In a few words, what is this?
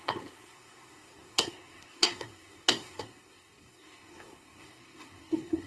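wok stirring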